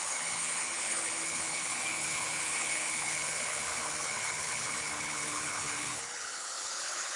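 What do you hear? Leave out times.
Handheld electric angle grinder running continuously while cutting metal at a box truck's door lock.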